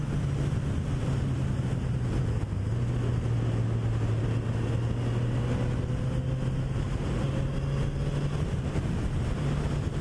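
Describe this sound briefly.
Motorcycle engine running while riding, under a loud rush of wind on the microphone.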